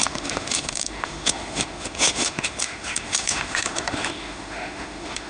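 Irregular sharp clicks and light knocks of a Sussex Armoury 4x20 scope's metal mounts being handled and set against the makeshift scope rail of an RO72 Panther Deluxe air pistol, thinning out near the end.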